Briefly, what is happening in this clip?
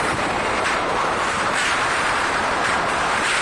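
Concert crowd screaming continuously, loud enough to overload and distort the phone's microphone.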